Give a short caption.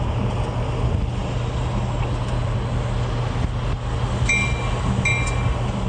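CSX diesel locomotive approaching and passing with its engine running.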